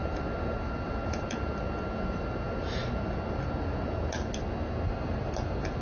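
BioLite CampStove 2 burning wood with its fan running on the medium setting: a steady whir with a faint high whine, and scattered sharp crackles from the wood fire, the loudest about four seconds in.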